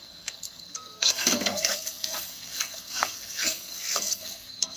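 A metal spatula scraping and stirring thick masala paste in a blackened kadai. After about a second of near quiet, the scrapes repeat two or three times a second.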